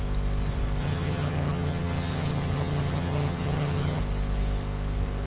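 Steady low electrical hum and hiss of background room noise, with faint short high-pitched chirps scattered through.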